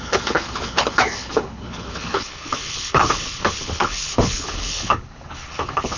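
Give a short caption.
Frying pan and camping gear being handled and stowed on a van floor.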